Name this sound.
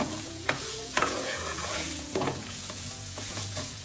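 frying pan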